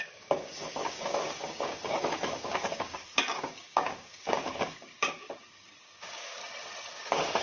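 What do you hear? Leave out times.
A steel spoon stirring raw chicken pieces into hot oil, fried onions and masala in a metal pot, scraping and clinking against the pot while the oil sizzles.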